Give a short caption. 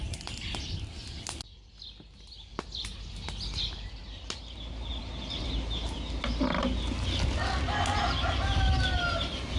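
Chickens clucking and calling.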